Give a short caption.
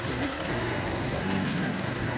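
Craftsman mulching lawn mower's Briggs & Stratton engine running steadily under load as its mulching blades chew through a pile of Spanish moss, with a constant crackle and rattle of moss and debris striking the deck.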